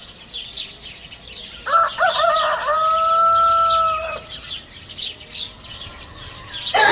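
A rooster crowing once, about one and a half seconds in, ending in a long held note, over small birds chirping again and again. A short, sharp sound stands out near the end.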